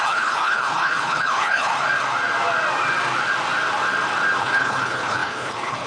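Siren sounding a fast, repeating up-and-down yelp, about two and a half sweeps a second, which fades out about five seconds in.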